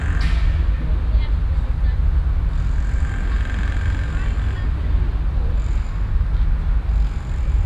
Düsseldorf, Hofgarten, Spielplatz - düsseldorf, hofgarten, spielplatz
Spielplatz im Hofgarten, am Nachmittag. im Vordergrund Leerung der Abfallbehälter durch mitarbeiter des grünflächenamtes, im Hintergrund Arbeitsgeräusche von Bauarbeiten
soundmap nrw: topographic field recordings & social ambiences